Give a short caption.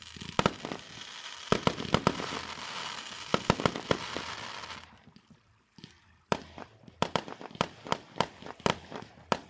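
Aerial fireworks going off: first a dense crackling and hissing broken by bangs.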